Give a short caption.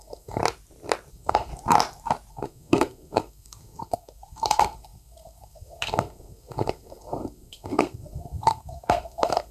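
Dry white chalk being bitten and chewed.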